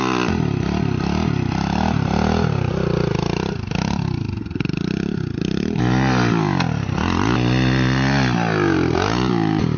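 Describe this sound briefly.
Kawasaki KLX110 pit bike's small single-cylinder four-stroke engine revving up and down over and over as it is ridden and wheelied.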